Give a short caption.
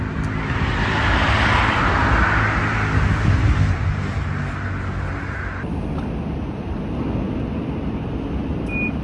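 Steady hum of a metro station.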